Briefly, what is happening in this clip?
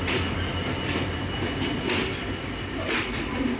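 Diesel locomotive running loud as it passes close.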